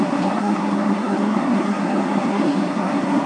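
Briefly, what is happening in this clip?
A steady low hum with a hiss over it.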